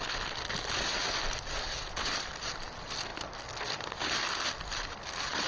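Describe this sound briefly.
A thin plastic carrier bag and snack wrappers crinkling and rustling in uneven, crackly handfuls while rubbish is stuffed into the bag and its handles are gathered.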